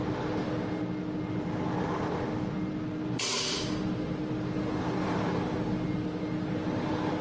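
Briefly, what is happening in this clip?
Steel table knives clacking against metal as a robot arm's electromagnet picks them up and drops them into a steel cutlery holder.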